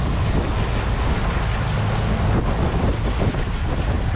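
Yamaha outboard motor driving a boat at speed, a steady loud run mixed with wind buffeting the microphone and water rushing from the wake.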